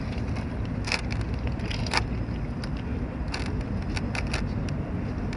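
Cats crunching dry kibble: sharp, irregular crunches about once a second over a steady low rumble.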